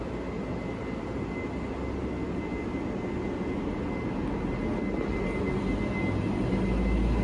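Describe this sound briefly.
Taiwan Railways E400-class electric locomotive E414 pulling a passenger train away from the platform, its traction motors giving a whine that rises slowly in pitch as it gathers speed.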